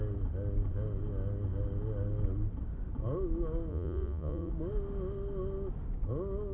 Hopi chanting on the radio, heading north on Route 160 towards Cameron
AZ, USA